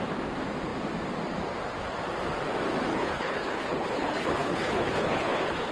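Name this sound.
surf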